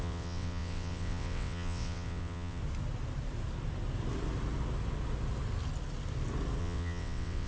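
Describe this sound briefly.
Point-of-view motorbike ride in heavy city traffic: the bike's engine running under the rider.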